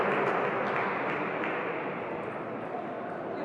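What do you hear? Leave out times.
Table tennis ball ticking off paddles and table in short rallies, over steady chatter and calls from people in the hall.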